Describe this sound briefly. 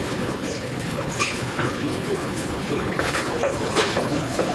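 Large kitchen knife chopping sundae (Korean blood sausage) and pig intestine on a wooden cutting board.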